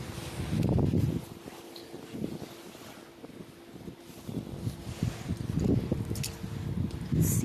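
Rustling and thumps of a phone being handled and rubbed against clothing as it moves, loudest about a second in and again near the end, over a faint steady hum.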